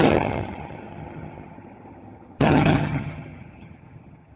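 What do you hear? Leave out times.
Fireworks going off.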